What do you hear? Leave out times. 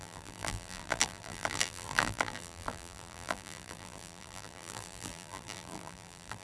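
Scattered light clicks and handling rustles as a shift-lock solenoid and its rubber boot are worked by hand into a 2011 Kia Sorento's plastic gear-shifter housing.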